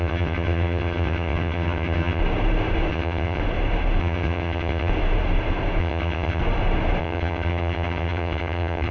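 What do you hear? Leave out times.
Passenger train running along the line, heard from inside a carriage: a steady noise of the wheels and running gear, strongest in the low end.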